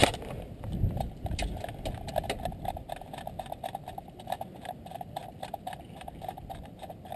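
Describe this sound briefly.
Airsoft rifle firing on full auto.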